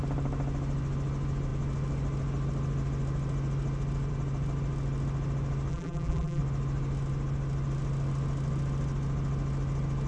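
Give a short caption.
Light helicopter's engine and rotor drone heard from inside the cabin in flight: a loud, steady low hum that does not change in pitch.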